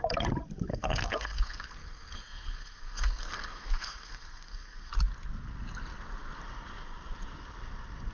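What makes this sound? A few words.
water splashing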